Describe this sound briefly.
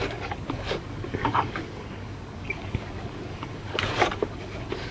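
Soft rustling and scattered light clicks as fabric is handled and repositioned at a sewing machine, coming irregularly with no steady stitching rhythm.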